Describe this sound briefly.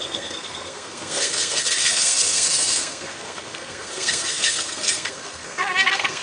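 A yoked pair of race bulls drags a wooden beam and a round iron-framed rig around the circular pit. The rig gives a continuous rattling clatter, louder in surges as it swings past, along with hooves on loose dirt.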